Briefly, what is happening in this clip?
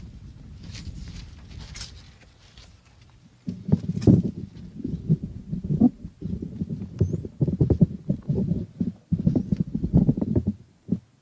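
Low rumbling.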